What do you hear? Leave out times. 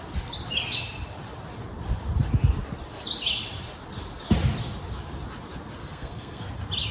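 Wild songbirds chirping over and over in short, quick calls, over a steady low rumble with a few louder low thumps.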